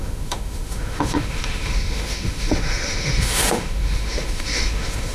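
Small clicks and taps of parts and tools being handled on a workbench, with a brief scratchy rustle about three and a half seconds in.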